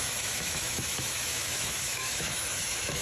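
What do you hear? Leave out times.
Shredded meat and carrot strips sizzling in a nonstick wok, with a steady hiss and the light scrape and knock of a wooden spatula stirring them.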